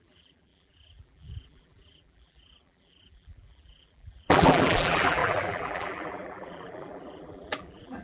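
A single shot from a 300 Blackout AR pistol with a 10.5-inch barrel, firing a supersonic 110-grain load, about four seconds in; the report rings and echoes away over the next two seconds. A short sharp click follows about three seconds later, and insects chirp about twice a second underneath.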